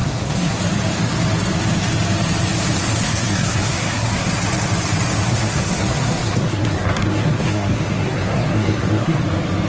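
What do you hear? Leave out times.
Kitchen cooking sounds in several short cuts: a steady hiss over a low hum.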